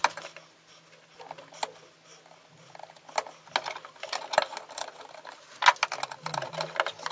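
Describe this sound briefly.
Irregular light clicks and taps of small plastic and metal parts being handled: car relays having their contacts smeared with Vaseline and being fitted back, over a faint steady hum.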